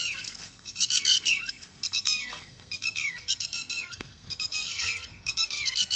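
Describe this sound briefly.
Red-wattled lapwing calling: loud, harsh notes in quick runs of three to five, each note falling in pitch, repeated again and again.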